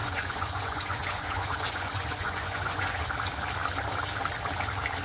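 Chicken curry gravy simmering in a pan, thick sauce bubbling and popping steadily as the chicken is nearly cooked, over a low steady hum.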